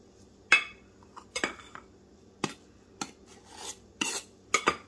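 A metal measuring cup and a knife clinking and scraping against a bowl of flour as a half cup of flour is scooped and levelled off. It is a series of sharp clinks, the loudest near the start, with a short scrape about four seconds in.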